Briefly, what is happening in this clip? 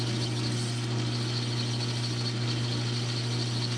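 South Bend lathe running steadily at slow spindle speed with a steady hum while a grooving tool is fed into the spinning workpiece.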